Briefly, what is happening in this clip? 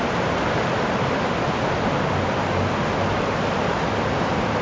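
Whitewater river rapids rushing over rocks in a steady, even roar of water.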